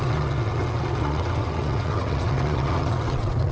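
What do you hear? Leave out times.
Case 310 crawler dozer's engine running steadily as the machine drives over the dirt.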